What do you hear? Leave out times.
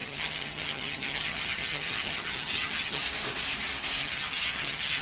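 Hand block sanding of cured body filler on a bare steel BMW E28 front fender with 150-grit paper: a steady, scratchy scrape in quick, even back-and-forth strokes.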